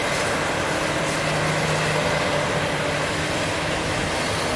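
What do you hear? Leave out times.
Heavy diesel engines of a Komatsu PC360LC hydraulic excavator and a Volvo A25G articulated dump truck running steadily while the excavator digs and dumps sand into the truck.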